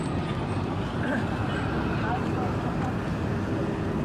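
Steady road traffic noise in a busy street, with faint chatter from people standing nearby.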